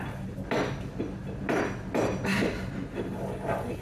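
Pestle grinding dried catnip in a small mortar: about five sharp knocks in the first three seconds, then softer scraping.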